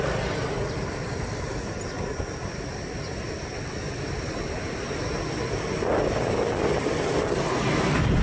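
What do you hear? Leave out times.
Street traffic noise from many motor scooters and cars, heard from within the moving traffic, as a steady hum.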